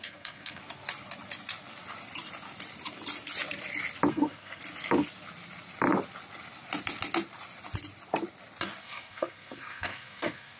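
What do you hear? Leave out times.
A metal spatula scraping and clacking against a steel wok in quick, irregular strokes as minced beef is stir-fried dry, over a steady sizzle.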